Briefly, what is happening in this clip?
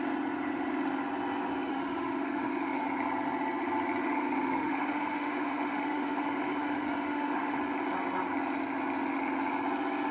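Bus engine and exhaust sound coming thinly through laptop speakers, with no bass.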